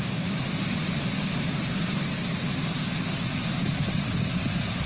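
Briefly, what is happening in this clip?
Heavy hail falling: a dense, steady hiss of hailstones coming down, broken by a few abrupt cuts.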